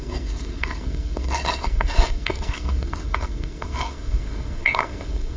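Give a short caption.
Clay tagine pot and dishes handled on a plastic tray: scattered knocks, clicks and light clatter.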